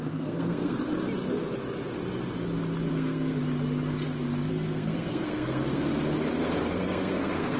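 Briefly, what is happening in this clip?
City traffic on a wet street: a steady hiss of tyres on wet asphalt.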